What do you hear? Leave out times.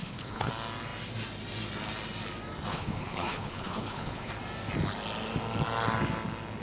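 Protos radio-controlled helicopter flying 3D aerobatics, its rotor and motor whine rising and falling in pitch with each manoeuvre.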